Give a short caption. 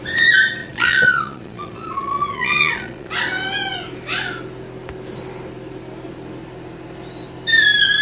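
Husky-type puppy whining: a string of about six short, high, arching whimpers.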